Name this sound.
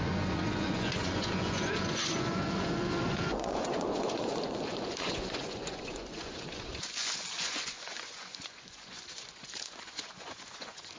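vehicle engine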